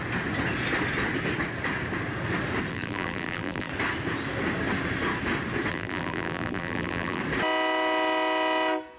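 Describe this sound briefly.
A freight train rolls along the rails, its wagons rattling over the track.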